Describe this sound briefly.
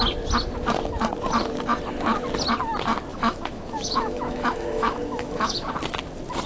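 A flock of chickens clucking and calling as a herding dog moves them: many short calls throughout.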